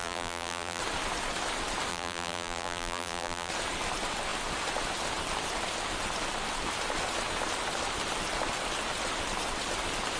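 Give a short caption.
Steady rain on window glass, a dense, even patter of drops that does not let up.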